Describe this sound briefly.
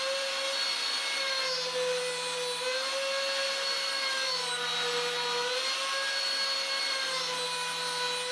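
Trim router spindle on a WorkBee CNC machine running at a high, steady pitch while cutting plywood.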